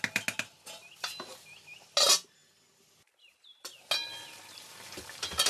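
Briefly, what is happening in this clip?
Mutton curry with tomatoes and yogurt sizzling in a pot on high heat while a wooden spoon stirs it, knocking and scraping against the pot.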